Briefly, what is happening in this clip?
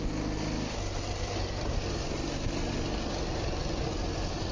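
Motorcycle engine running under way, with heavy wind noise on the microphone.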